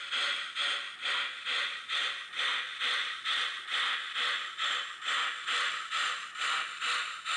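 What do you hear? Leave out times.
Howes of Oxford sound decoder in a Hornby OO-gauge 'Merchant Navy' model steam locomotive, played through a small bass-enhanced speaker: recorded steam exhaust beats, fast and steady with hiss.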